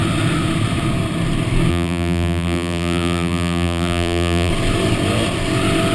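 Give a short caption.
Yamaha WR250 dirt bike engine running under way at steady trail speed, recorded from the bike itself.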